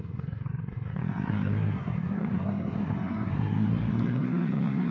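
Triumph Rocket 3's three-cylinder engine pulling away under throttle, with wind rush. The revs climb, drop once at a gear change about two and a half seconds in, then climb steadily again.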